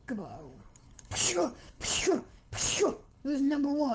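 A person's voice making three loud, breathy outbursts about two-thirds of a second apart, each falling in pitch, followed near the end by a held voiced tone.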